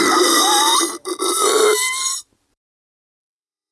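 A person's strained grunting while holding their breath, a noisy tight-throated sound with a wavering whine in it. It breaks briefly about a second in, resumes, and cuts off sharply about two and a half seconds in.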